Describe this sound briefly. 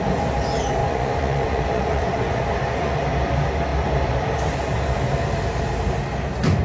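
Passenger train running on the rails behind a TCDD DE 24000 diesel-electric locomotive, heard from a carriage window as a steady rumble of wheels and engine.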